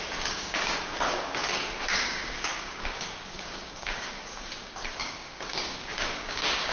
Slovenska ulica, Maribor, Slovenia - stairs, descending, steps